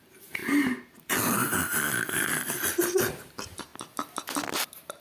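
A person's voice making a long, rasping non-speech sound, then a quick run of short clicks.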